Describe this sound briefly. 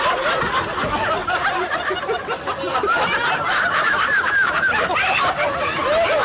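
Many people laughing at once in a loud, continuous mix of giggles, chuckles and cackles.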